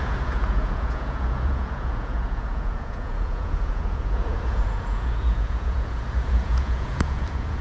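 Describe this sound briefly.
Steady low vehicle rumble.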